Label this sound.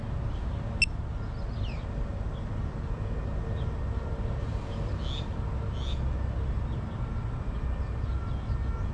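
ambient rumble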